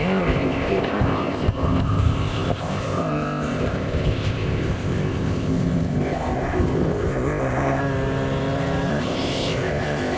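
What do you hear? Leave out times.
Several dirt bike engines racing at once, each revving up and dropping back again and again, so the pitch keeps rising and falling, over a steady low drone.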